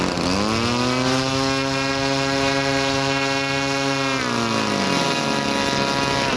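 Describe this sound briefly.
Small single-cylinder two-stroke petrol engines of large-scale RC warbird models (a DLE 20cc in a Hurricane, a DLE 35cc in a Spitfire) running on the ground.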